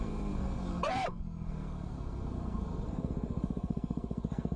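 Yamaha WR250R's single-cylinder four-stroke engine winding down in falling pitch as the throttle is closed. About three seconds in it settles into an idle with a rapid, even pulse.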